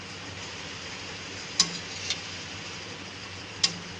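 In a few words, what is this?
spatula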